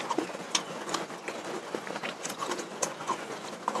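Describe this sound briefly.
Wet, irregular clicking and smacking of a mouth chewing raw fish, with lip smacks.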